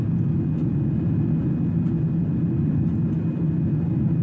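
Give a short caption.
Jet airliner cabin noise: a steady low rumble of engines and airflow, with a faint, steady high whine and a few faint clicks.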